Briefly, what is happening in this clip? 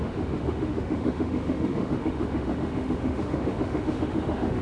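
Electric commuter train heard from inside the car while running between stations: a steady rumble of wheels on the rails.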